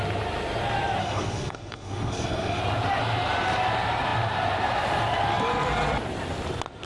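Cricket stadium crowd hubbub with two sharp cracks, one about one and a half seconds in and one about a second before the end. The later crack is the bat striking the ball for a six.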